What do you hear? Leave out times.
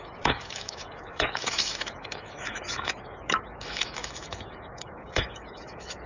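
Hatchet blows splitting sticks held upright on a log into kindling.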